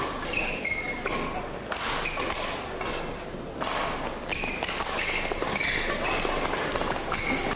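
Short high squeaks of badminton players' shoes on the court floor, with sharp racket strikes on the shuttlecock once the rally is on, over the murmur of a crowd in a large hall.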